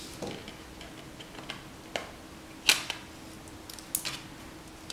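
Sharp plastic clicks and snaps of a Samsung Galaxy Nexus's thin back cover being handled and pressed into place over the battery: about eight or nine separate clicks, the loudest about three seconds in.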